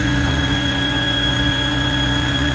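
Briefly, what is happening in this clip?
Electric Mikado Logo 600 RC helicopter in flight.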